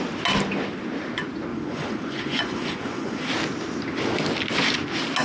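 Small parts being handled: a sharp click about half a second in, then a few lighter clicks and knocks, over a steady low background hum.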